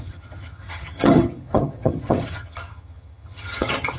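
Hand tools knocking and clicking against metal parts in a car's engine bay: a few separate sharp knocks, the loudest about a second in.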